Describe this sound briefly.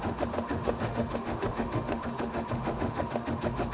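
Bernina 790 sewing and embroidery machine stitching out an embroidery design in the hoop, its needle running fast and steady.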